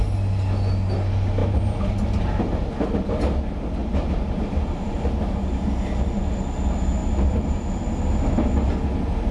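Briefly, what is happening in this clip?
Nagara River Railway Nagara 305 diesel railcar heard from inside the cab, rumbling along the track and braking into a station.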